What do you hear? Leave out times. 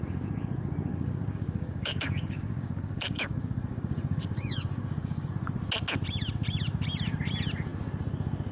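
Rose-ringed (ringneck) parakeet giving short, sharp, shrill calls.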